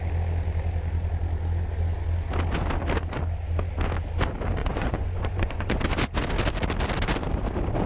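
A light single-engine plane's piston engine and propeller running on the ground, a steady low drone, with propeller wash buffeting the microphone. From about two and a half seconds in until near the end, a run of knocks and rustles close to the microphone.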